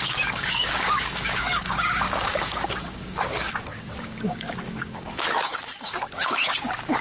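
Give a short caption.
Water splashing and trickling, with high chirping animal calls over it.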